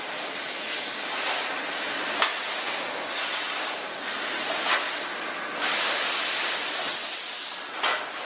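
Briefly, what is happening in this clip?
Steel rolling-mill machinery: a steady high hiss, with clanks and rattles of steel bars moving over the cooling bed and roller conveyors. The hiss swells louder a few times.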